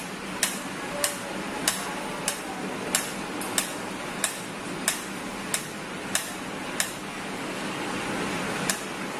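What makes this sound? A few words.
knife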